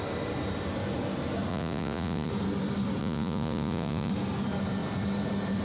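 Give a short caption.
Loud, steady engine-room machinery noise: a dense drone with steady humming and whining tones from running plant machinery, not from the opened-up engine, which is stripped down and cannot run.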